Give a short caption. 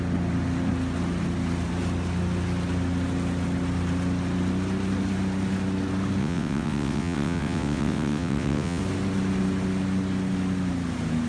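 Jet ski engine running steadily at cruising speed over rushing water, with some wind on the microphone.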